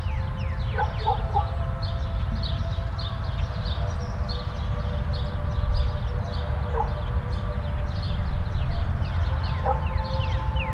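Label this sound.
night ambience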